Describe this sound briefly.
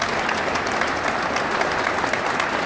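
Audience applauding steadily in a concert hall, a dense wash of clapping.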